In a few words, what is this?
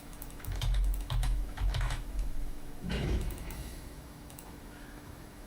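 computer keyboard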